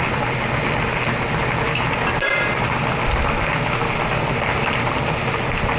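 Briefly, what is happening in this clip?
Pot of soup at a rolling boil, a steady bubbling hiss.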